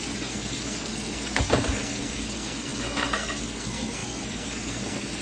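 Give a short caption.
Chunks of beef sizzling steadily in a frying pan on a gas stove.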